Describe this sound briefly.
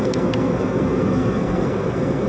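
Steady road and engine noise inside the cabin of a Chevrolet Spark being driven along a street, with a low, even rumble.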